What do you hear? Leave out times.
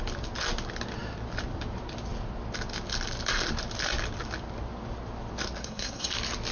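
Trading card packs and their packaging being torn open and crinkled by hand. Scattered sharp clicks and short rustles.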